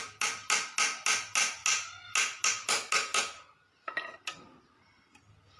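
A small hammer tapping about a dozen times at a steady pace of roughly three strikes a second on the wooden frame of a bird cage being assembled, setting the bars into the rim, followed by a few lighter ticks.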